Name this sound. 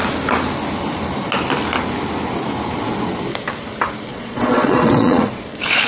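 pan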